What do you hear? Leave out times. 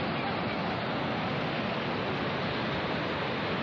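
Muddy flash floodwater rushing past in a loud, steady torrent.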